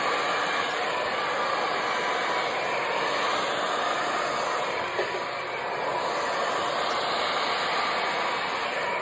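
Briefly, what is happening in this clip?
Hair dryer blowing steadily on its slow setting, with a faint motor hum.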